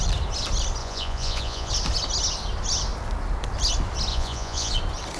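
Small birds chirping over and over, with a steady low rumble underneath and a few faint handling clicks.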